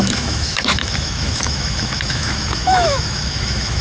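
A few sharp clicks and rustles from a bag being handled, then about three seconds in a single short squeal falling in pitch from a young macaque, over a steady high insect drone.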